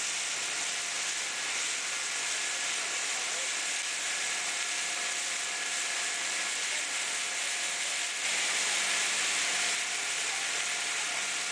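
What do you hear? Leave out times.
A tour boat's engine running at a steady hum under way, heard from on board over a steady rushing noise.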